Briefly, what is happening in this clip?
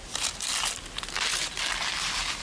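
Clicks, crinkles and rustles of plastic packets and a plastic tub being handled as chili flakes and sauces are shaken and poured onto raw pork intestines.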